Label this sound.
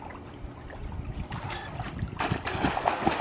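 water splashing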